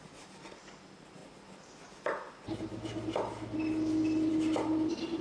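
Chef's knife slicing a raw potato on a wooden chopping board: three separate knocks of the blade reaching the board, about a second apart, after a quiet start. A low steady hum comes in partway through, under the knocks.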